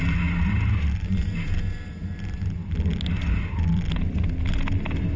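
Car engine heard from inside the cabin while the car is driven hard through a cone course, its note rising and falling as it accelerates and lifts, with a dip about one and a half seconds in.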